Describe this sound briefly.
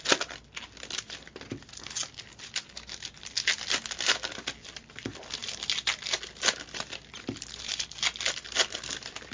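Packs of 2024 Topps Heritage baseball cards being torn open by hand, the plastic wrappers crinkling and crackling in irregular spurts with brief pauses.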